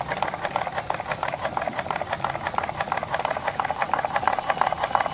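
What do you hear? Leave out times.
Homemade single-cylinder petrol engine running steadily with a fast clatter.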